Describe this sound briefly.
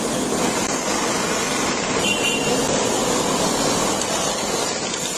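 A column of small two-stroke mopeds (Mobylettes) riding past one after another, their engines making a steady, dense buzz. Now and then a single machine rises and falls in pitch as it goes by.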